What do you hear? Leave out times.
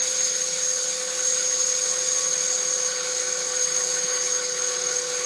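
Radio-controlled 500-size scale Huey helicopter spooling up.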